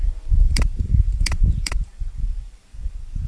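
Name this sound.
computer mouse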